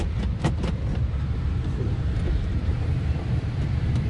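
Steady rush and low rumble of airflow around a glider in flight, with a few light clicks in the first second.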